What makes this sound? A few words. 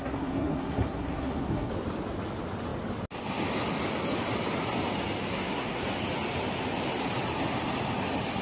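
floodwater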